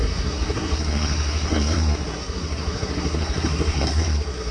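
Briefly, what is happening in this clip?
ATV engine running as the quad is ridden, its revs rising and falling with the throttle.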